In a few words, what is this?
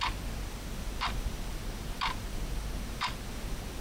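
clock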